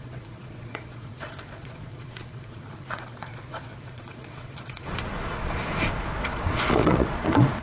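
Cats faintly crunching dry kibble from bowls, small clicks scattered through it over a low steady hum. About five seconds in it changes to louder rustling and two thumps about half a second apart.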